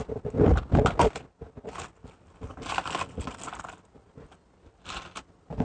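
Hands rummaging through a plastic parts organizer, handling small plastic bags of crimp terminals, in several short bursts of rustling.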